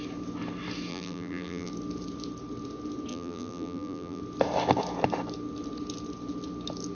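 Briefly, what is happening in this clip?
Moist cooked potato pasta clumps shifting in a colander: faint scattered clicks and soft wet sounds.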